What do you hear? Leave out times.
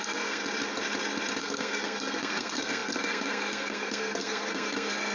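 Hot-air popcorn popper running, its fan and heater making a steady whirring.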